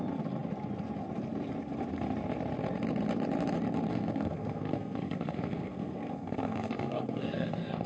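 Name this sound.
rocket engine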